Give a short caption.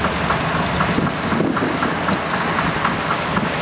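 Fendt 515C tractor running steadily with a Vicon RV2190 round baler and wrapper at work behind it, light regular clicking from the machinery, and wind buffeting the microphone.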